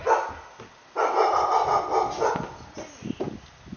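A dog whining and barking: a short rising whine at the start, then a longer, louder run of barking.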